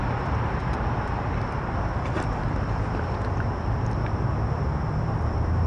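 Steady outdoor background: a low hum with a thin, high insect drone. Faint mouth sounds come through as a fresh fig is chewed close to the microphone.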